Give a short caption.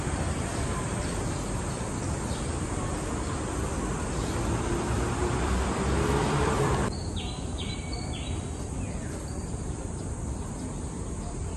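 Outdoor city ambience: a steady hiss of distant traffic with an insect-like buzz.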